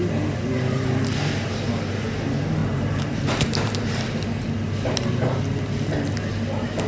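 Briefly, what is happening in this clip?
Metal spoon prying and scraping at a sea urchin's shell around its mouth.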